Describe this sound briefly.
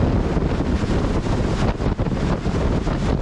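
Heavy wind buffeting the microphone over rushing water and spray from a boat running fast across open sea, with a steady engine hum underneath.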